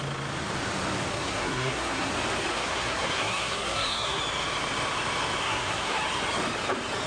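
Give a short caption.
Forklift engine running, a loud, continuous mechanical noise with a low hum that comes and goes.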